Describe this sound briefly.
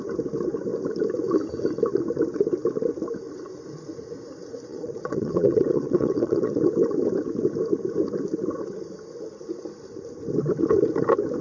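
A scuba diver breathing underwater.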